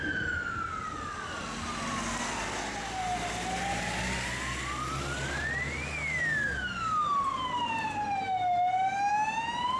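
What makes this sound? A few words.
siren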